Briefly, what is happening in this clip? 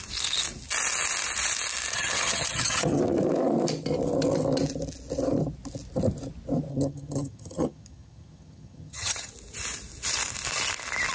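Raw chicken wing searing under a red-hot steel ball: a loud sizzling hiss that turns into denser crackling and popping, dies down.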